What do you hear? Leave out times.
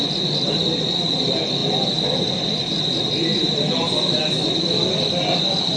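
Crickets chirping: a steady high trill that pulses evenly, over a continuous low rushing background noise.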